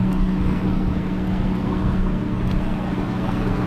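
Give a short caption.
Small lake waves lapping on a sandy shore, with wind on the microphone, over a steady low hum.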